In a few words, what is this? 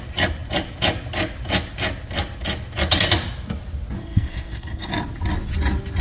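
ratchet wrench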